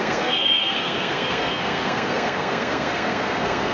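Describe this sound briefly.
Steady noisy din of traffic and scattered voices.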